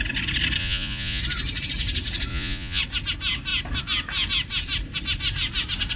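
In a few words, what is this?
sparrow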